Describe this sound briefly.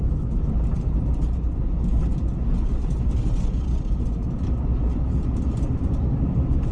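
Intercity coach under way, heard from inside the passenger cabin: a steady low rumble of engine and tyres on the road, with light clicks and rattles.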